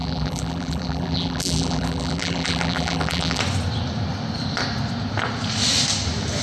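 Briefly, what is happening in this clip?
A ratchet or spanner working the lower guide-pin bolt of a front brake caliper.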